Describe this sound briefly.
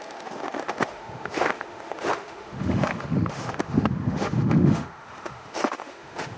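Footsteps crunching in deep fresh snow.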